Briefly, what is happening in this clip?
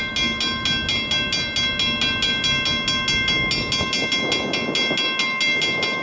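A car passes over the crossing.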